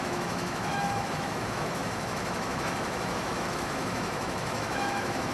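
MTR M-Train metro train standing at an underground platform, its equipment giving a steady hum and rumble.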